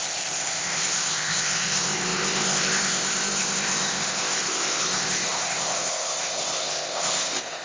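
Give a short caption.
Dodge Ram's Cummins turbo-diesel pulling a sled. The engine holds a steady pitch while a high turbo whistle climbs.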